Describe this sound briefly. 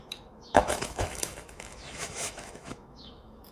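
A metal ice cream scoop scraping and digging into hard ice cream in a plastic tub, with sharp clinks and knocks of the scoop against the tub and a ceramic bowl.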